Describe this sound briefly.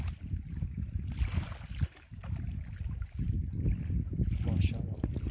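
Wind buffeting the microphone: a gusty low rumble that rises and falls over the whole stretch.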